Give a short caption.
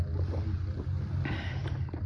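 A man sipping and swallowing beer from a pint glass, faint over a steady low hum.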